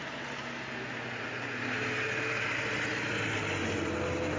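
A motor vehicle's engine running with road noise, growing louder about two seconds in.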